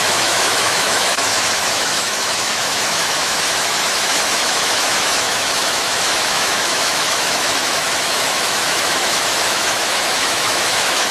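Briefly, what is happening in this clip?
Heavy rain pouring steadily on palm fronds, a dense, even hiss.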